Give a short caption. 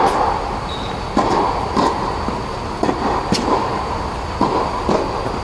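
Tennis rally.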